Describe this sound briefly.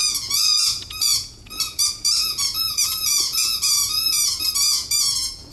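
Squeaky dog toys squeaked over and over in rapid runs as Italian greyhounds chew them.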